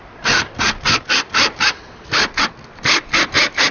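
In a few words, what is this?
cordless drill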